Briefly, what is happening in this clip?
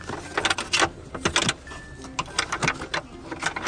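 Hands working on a car's seat-belt anchor and floor trim: uneven clicking and rattling of metal and plastic parts being handled, in short clusters.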